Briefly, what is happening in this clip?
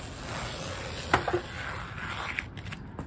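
Light scraping and a few scattered sharp clicks from hand work caulking a taped seam on a camper shell.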